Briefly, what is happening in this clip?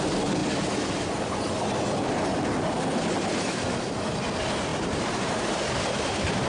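Autorack freight cars rolling past close by: a loud, steady rumble of steel wheels on rail, with faint high wheel squeals coming and going.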